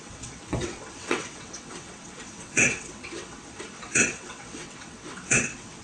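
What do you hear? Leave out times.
Metal fork clinking against a plate while picking up food.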